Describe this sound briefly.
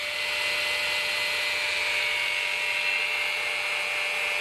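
Numatic Quick cordless bagged vacuum cleaner running with its motorised power head, the brush roll spinning.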